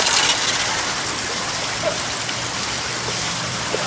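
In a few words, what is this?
water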